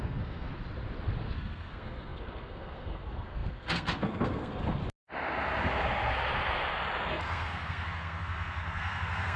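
Wind rushing over the microphone of a camera riding on a bicycle, with the rumble of tyres on an asphalt cycle path. There are a few sharp rattles just before four and a half seconds, and a brief dropout about five seconds in, after which the noise runs steadier.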